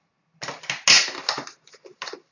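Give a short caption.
Handling the packaging of a sealed trading-card box as it is opened: irregular bursts of crinkling and tearing wrapper, with sharp clicks of cardboard and hard plastic card cases.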